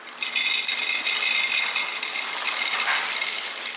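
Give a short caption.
Goldfish crackers poured from a foil bag into a glass mason jar, making a steady dry rattle of small crackers against glass.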